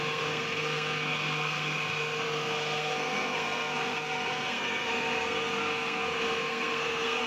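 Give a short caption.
FFC-45 disk mill running steadily while grinding corn grits into fine corn flour.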